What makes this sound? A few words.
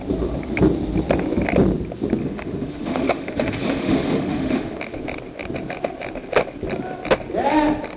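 airsoft gunfire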